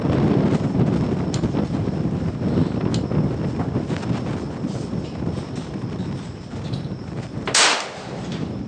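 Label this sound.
rifle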